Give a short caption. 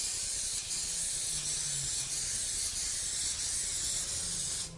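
Aerosol can of spray adhesive hissing in long bursts.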